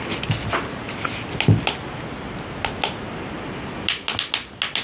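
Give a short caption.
Hands handling and clicking together the plastic housing parts of a small LED inspection lamp: scattered sharp clicks and light knocks.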